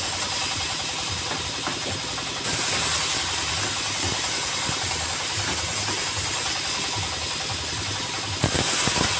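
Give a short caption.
Engine-driven sawmill saw ripping mahogany boards, a steady mechanical whine and hiss over the engine's run.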